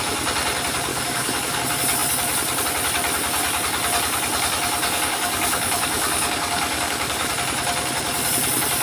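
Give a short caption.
Stationary single-cylinder diesel engine running steadily and driving a circular saw that rips waru wood boards.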